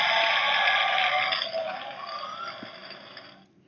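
Crowd applause and cheering that fades away and stops about three and a half seconds in.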